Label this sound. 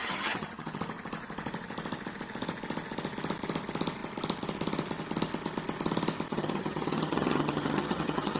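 model engine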